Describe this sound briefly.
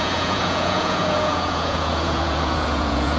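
Tracked snow groomer's diesel engine working hard, revving up and down as it pushes avalanche snow.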